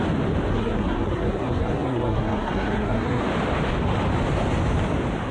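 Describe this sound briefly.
Rushing creek whitewater heard close up from a kayak running a boulder rapid: a loud, steady roar of tumbling water, with rumble on the microphone.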